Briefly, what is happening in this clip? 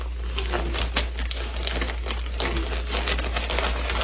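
Frosted plastic zip-top clothing bag crinkling and rustling as it is worked open and handled.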